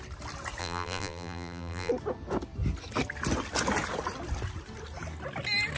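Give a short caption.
Water splashing and trickling in a plastic paddling pool as a child moves about in it, in irregular small splashes.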